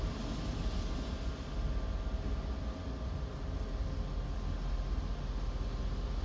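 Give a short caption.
Pilot boat's engines running at speed with a steady drone, over the rush of water and spray along the hull.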